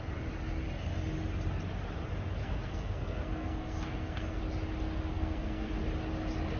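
City street traffic rumbling steadily, with a low steady hum that breaks off and comes back a few times.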